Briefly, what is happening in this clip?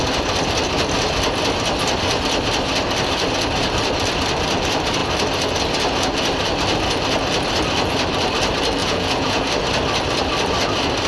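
Steady industrial machinery noise: a fast, even rattle over a dense hum, holding one level with no starts or stops.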